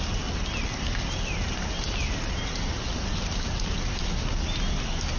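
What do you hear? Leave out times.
Steady rain, with many small drop ticks scattered through it and faint short falling chirps now and then.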